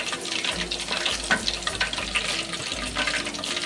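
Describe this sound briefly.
Hot oil sizzling and crackling steadily in a kadai as coated chicken pieces are double-fried on high flame and lifted out with a wire spider strainer.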